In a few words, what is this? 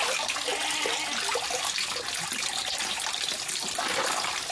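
running water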